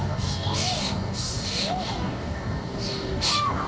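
Several short, harsh bird calls, caw-like, over faint background voices.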